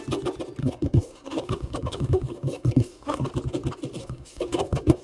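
Ballpoint pen scratching on paper, writing capital letters in quick, irregular short strokes, several a second, with one longer, louder stroke near the end.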